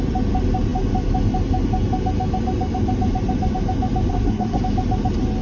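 Ford F-450's reverse parking-sensor beeping, the beeps coming faster and faster as the truck backs toward the trailer and merging into one continuous tone near the end, the sign that the obstacle is very close. The truck's engine runs underneath, heard inside the cab.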